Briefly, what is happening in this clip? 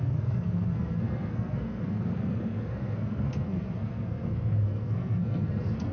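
Twin outboard motors running in gear, churning prop wash as the towboat holds against another boat; their low drone shifts up and down in pitch with throttle changes.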